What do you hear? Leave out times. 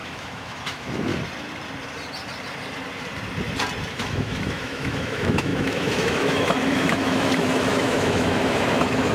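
Class 127 and 114 hybrid diesel multiple unit approaching and passing close by.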